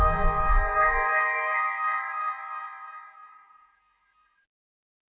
Sound effects > Other
A portal opens depositing a visitor from the future. Or, whatever you're going to use it for, that's good too.